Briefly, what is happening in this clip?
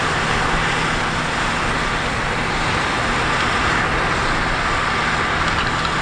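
Case IH Quadtrac 540's Cummins six-cylinder diesel engine running steadily under heavy load, pulling a subsoiler and disc harrow through the soil.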